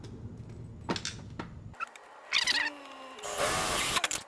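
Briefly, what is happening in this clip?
Cordless drill driving self-tapping screws up through a plastic side splitter into the car's underside.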